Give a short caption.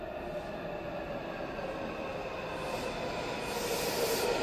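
Washington Metrorail 3000-series train pulling into the station.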